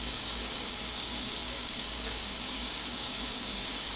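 Pork steaks sizzling steadily inside a closed Tefal OptiGrill Plus contact grill.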